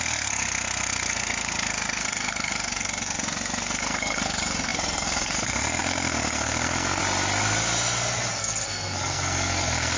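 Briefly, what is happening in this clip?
Kubota farm tractor's diesel engine working as its front dozer blade pushes soil, the engine note rising and falling again and again as it revs under load.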